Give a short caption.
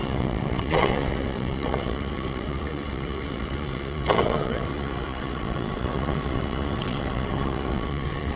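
Diesel engine of a mobile crane running steadily while it lowers a heavy load, with wind on the microphone. About seven short knocks come at irregular intervals.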